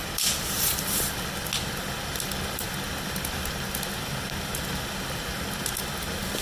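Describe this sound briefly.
Wood fire burning in a metal fire pit.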